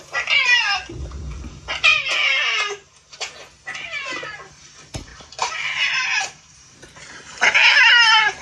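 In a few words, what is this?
cat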